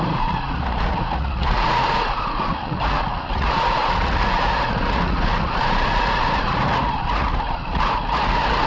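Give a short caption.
Onboard sound of a 1:8 scale radio-controlled racing car lapping a track: its motor runs loud and high-pitched at high revs, with a few brief dips in level.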